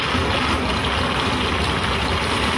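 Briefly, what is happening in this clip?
Small-block V8 nitrous drag-car engines running at the starting line.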